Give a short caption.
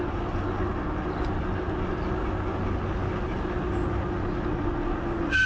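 Fat-tire e-bike riding in traffic: wind and road rumble with a steady motor hum.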